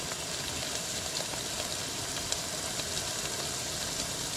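Steady sizzling hiss of onions and tomatoes frying in oil in a pot on a portable gas stove, with a few faint pops.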